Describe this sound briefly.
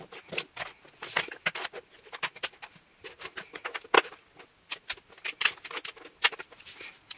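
Plastic makeup compacts, tubes and pencils clicking and clattering as they are picked up, set down and slid across a wooden surface, in quick irregular taps with a few short scraping rustles.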